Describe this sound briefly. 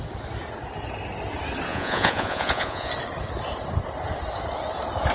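Radio-controlled cars running on a track.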